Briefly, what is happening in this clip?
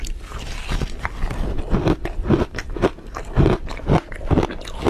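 Close-miked biting and chewing of chunks of crushed ice: a dense, unbroken run of sharp crunches and cracks, with bites and grinding chews following one another throughout.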